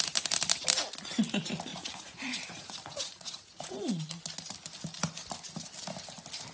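Dachshund puppies play-fighting on a wooden floor: claws clicking and pattering, with a few short puppy growls and whines that fall in pitch.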